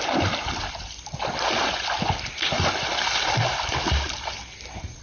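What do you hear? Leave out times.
Creek water splashing and sloshing in irregular bursts as a person ducks under and swims beneath the surface.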